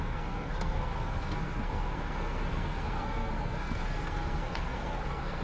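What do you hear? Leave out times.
Steady low rumble and hum of an inflatable fishing boat's outboard motor running at idle.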